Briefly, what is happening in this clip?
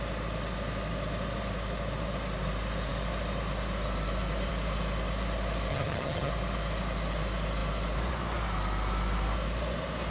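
Steady drone of a truck-mounted hydraulic knuckle boom crane, an Atlas 560.1, running under load as it lifts a partly loaded 20-foot shipping container.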